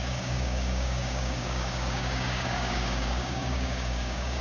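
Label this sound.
truck engine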